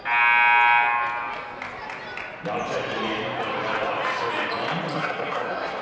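Gym scoreboard horn sounding once, a loud steady buzz of under a second that rings on in the hall, signalling a substitution. Indistinct voices of people in the gym follow.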